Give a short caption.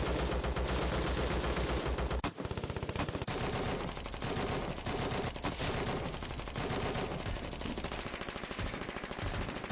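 Sustained automatic gunfire in a battle: many rapid shots overlapping in long bursts, with only brief let-ups.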